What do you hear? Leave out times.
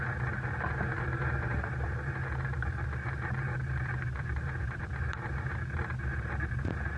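New Holland combine harvester's diesel engine running steadily.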